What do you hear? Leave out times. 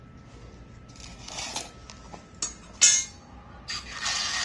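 Scattered sharp metal clinks and taps as a freshly cast ingot is handled with steel tongs.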